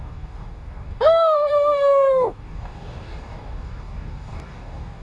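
A person's voice giving one long held call of just over a second, about a second in, starting and stopping abruptly with a slight drop in pitch at the end.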